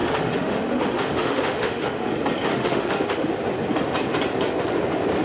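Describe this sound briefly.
A preserved British diesel locomotive hauling a train past, its engine growing louder as it approaches.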